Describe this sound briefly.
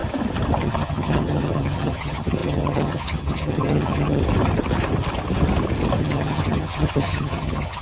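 Herd of Icelandic horses splashing through a shallow running stream, with hooves thudding irregularly.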